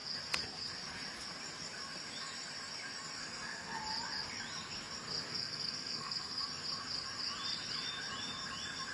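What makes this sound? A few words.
insects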